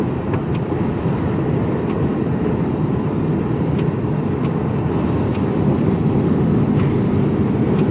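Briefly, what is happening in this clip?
Steady running noise of an HGV container lorry heard from inside its cab while driving: diesel engine and road noise.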